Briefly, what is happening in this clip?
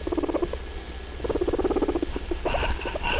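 Guinea pig purring.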